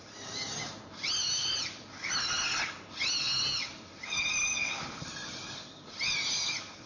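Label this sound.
servo motor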